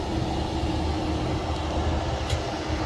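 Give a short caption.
Pickup truck road noise heard from inside the cab at about 50 mph: a steady low rumble of tyres and drivetrain with a constant hum. A few light knocks and rattles come from the fifth-wheel adapter and hitch loose in the bed.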